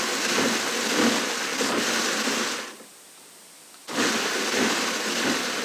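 Hand-cranked Louet drum carder turning as alpaca fiber is fed onto its carding cloth: a steady scratchy hiss, which drops away for about a second just past the middle and then resumes.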